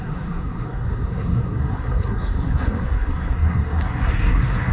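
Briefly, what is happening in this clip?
Golf club striking a ball off the tee.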